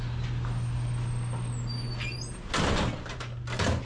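A door opening and shutting: two loud, sudden clattering sounds about a second apart, over a steady low hum.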